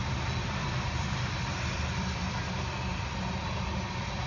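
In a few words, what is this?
freight train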